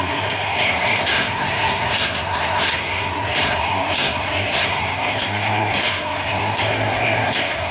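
Backpack brush cutter running at high revs while cutting through brush and woody stems. Its engine pitch dips and recovers again and again as the blade bites, with sharp cracks of stems and debris being hit.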